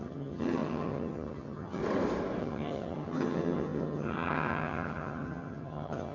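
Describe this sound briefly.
Tennis rally on an indoor court.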